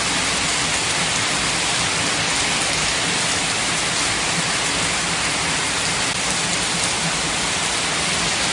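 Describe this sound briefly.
Heavy rain pouring onto wet asphalt, a steady, even hiss of splashing drops that neither builds nor fades.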